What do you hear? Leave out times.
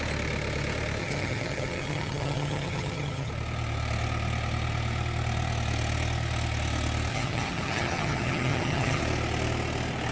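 Swaraj 843 XM tractor's three-cylinder diesel engine running steadily under load while pulling a tined cultivator through soil.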